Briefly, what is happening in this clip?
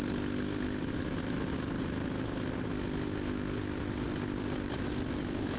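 Briggs & Stratton LO206 single-cylinder four-stroke kart engine running under racing load, heard onboard.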